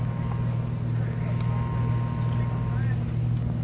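A steady low machine hum that starts suddenly and runs on evenly, with a faint higher whine over it for most of the time.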